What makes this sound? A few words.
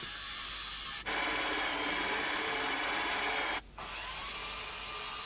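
drill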